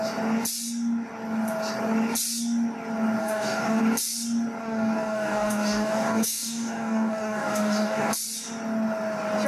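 Tesla turbine driving a generator under heavy electrical load at about 14,000 RPM: a steady hum and a higher whine over a rushing hiss. About every two seconds a short sharp hiss breaks in and the whine's pitch sags and recovers, five times in a row.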